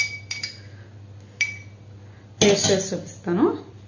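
Spoon clinking against a drinking glass while stirring a drink: a few quick clinks in the first second and one more about one and a half seconds in, some ringing briefly. A short spoken sound comes twice in the second half.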